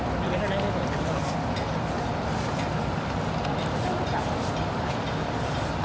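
Outdoor ambience picked up by a camera microphone: a steady low rumble with faint voices in the background.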